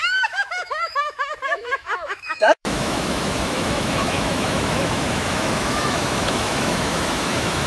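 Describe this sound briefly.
Hearty, high-pitched laughter in quick repeated bursts.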